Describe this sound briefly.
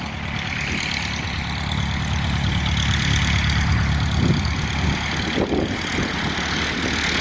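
Reims Cessna 150 light aircraft's piston engine and propeller running at low taxi power as it taxis on grass, a steady low drone.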